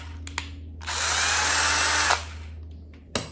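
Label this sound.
cordless drill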